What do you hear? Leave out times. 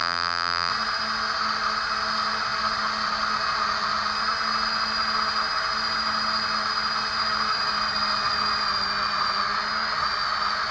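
Quadcopter's small brushless motors and propellers whining steadily in flight, recorded by the camera on the frame.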